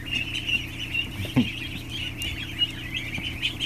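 A large flock of ducklings and goslings peeping continuously, a dense chorus of short high peeps, over the steady hum of an electric box fan. One short, low, rising call stands out about one and a half seconds in.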